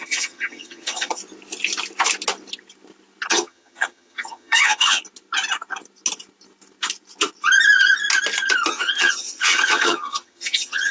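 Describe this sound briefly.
Wet boiled dough sheets and crumbled cheese being handled and pressed into a round metal baking tray, a string of soft sticky clicks and squelches.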